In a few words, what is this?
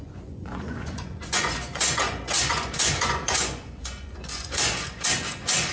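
ratchet wrench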